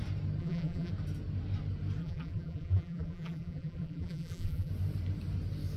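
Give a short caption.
Steady low mechanical hum, with a few faint light clicks scattered through it.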